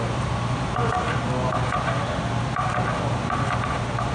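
Chef's knife chopping a Roma tomato on a wooden cutting board: about a dozen irregular knocks of the blade on the board, starting about a second in. Under it, a steady sizzle of mango slices grilling.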